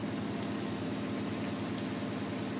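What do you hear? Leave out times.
Fire engine's diesel engine idling steadily.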